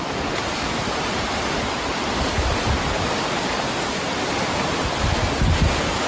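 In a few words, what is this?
creek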